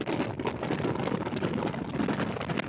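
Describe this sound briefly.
Wind buffeting the microphone of a camera on a moving motorcycle: a loud, fluctuating rush of wind noise at road speed, with the ride's road and engine noise mixed in beneath.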